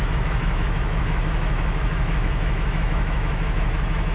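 Cummins ISX diesel engine of a Kenworth W900L idling, heard from inside the cab as a steady low rumble.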